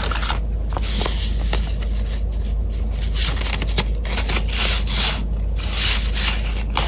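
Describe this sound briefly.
Paper handling: the paper pages, pockets and cards of a handmade junk journal rustling and sliding as they are turned and pulled out.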